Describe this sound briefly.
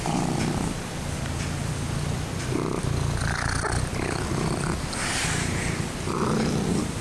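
Domestic cat purring while being petted.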